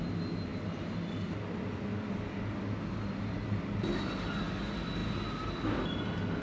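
A steady low rumble and hum with no distinct events, a faint high whine coming in about three and a half seconds in.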